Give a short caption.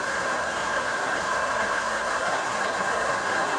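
Bridgeport variable-speed milling head running steadily with the spindle turning in high range: an even machine hum with several steady whining tones, while the quill power feed drives the quill slowly downward.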